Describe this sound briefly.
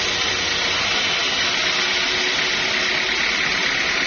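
Sawmill band saw running steadily as its blade rips a large teak log lengthwise.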